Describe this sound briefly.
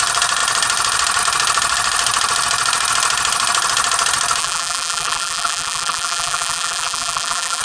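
Film projector running, a rapid, even mechanical clatter that holds steady throughout.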